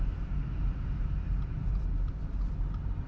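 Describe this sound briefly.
Subaru Forester e-BOXER mild-hybrid on the move: a steady low rumble of engine and road noise.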